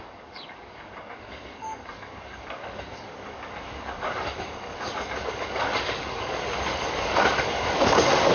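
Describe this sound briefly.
KiHa 183 series diesel express train approaching and passing close by, its diesel engines running and its wheels clacking over the rail joints.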